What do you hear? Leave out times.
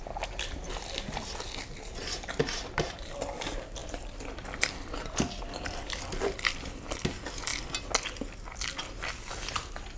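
Close-up mouth sounds of chewing and biting crisp deep-fried prawn fritters with rice.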